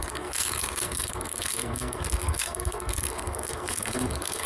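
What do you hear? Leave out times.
A thin clear plastic packet and its folded paper instruction sheet crinkling as they are handled and pulled apart. Irregular sharp crackles start a moment in and keep on.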